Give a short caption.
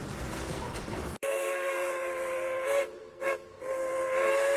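A steam train running with a steady rumble.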